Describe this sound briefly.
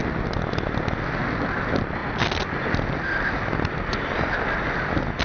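Airflow rushing over the nose-mounted camera of a Pulsar 3.2 m electric sailplane gliding with its motor off: steady wind noise on the microphone, broken by scattered crackles and pops.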